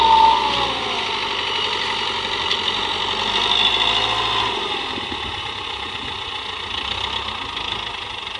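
TAFE 5900 DI tractor's diesel engine running steadily as it pulls a cultivator through the soil, growing fainter as the tractor moves away.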